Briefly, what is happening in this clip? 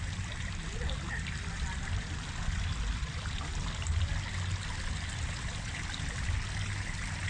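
Garden fountain's water trickling and splashing steadily, over a fluctuating low rumble.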